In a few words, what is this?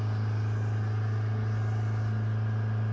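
boat engine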